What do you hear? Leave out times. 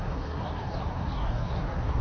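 Distant Boeing 757-200 jet engines, Rolls-Royce RB211s, at takeoff power early in the takeoff roll: a low, steady rumble that grows slightly louder, with scattered high chirps over it.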